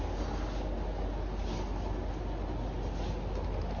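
Electric fans running: a steady whir of motor hum and moving air.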